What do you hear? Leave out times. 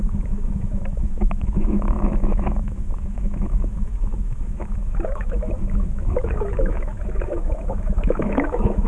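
Muffled underwater gurgling and sloshing picked up by a submerged camera moving through the water, over a steady low rumble, swelling and easing unevenly throughout.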